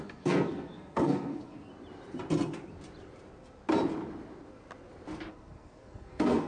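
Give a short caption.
Clay bricks being loaded by hand into a hoist's plastic bucket, each one landing with a hard clunk: about a dozen knocks at uneven intervals.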